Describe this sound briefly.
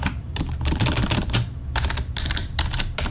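Typing on a SteelSeries Apex 3 membrane (rubber-dome) gaming keyboard, an incredibly quiet, muted keystroke sound. It starts with a few separate key presses.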